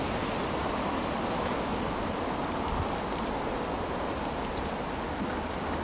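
Steady outdoor background hiss with a few faint ticks, and no clear event standing out.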